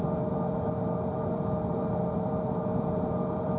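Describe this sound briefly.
Cabin sound of a Bombardier CRJ900's rear-mounted General Electric CF34 turbofans at low taxi power: a steady whine made of several fixed tones over an even rushing hum.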